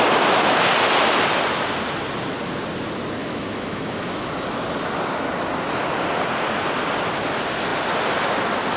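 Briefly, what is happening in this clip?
Ocean surf: a steady hiss of breaking and washing waves that swells and ebbs.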